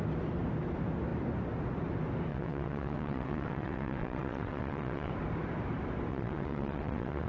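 Steady rumbling background noise of a concrete parking garage, with a faint low hum running under it.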